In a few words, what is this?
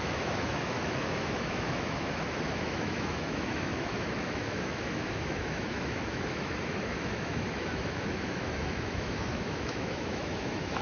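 rushing water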